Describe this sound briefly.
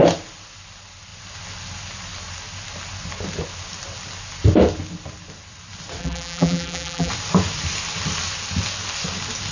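Chopped red onions sizzling in olive oil in a non-stick frying pan, with a wooden spoon stirring and knocking against the pan at intervals.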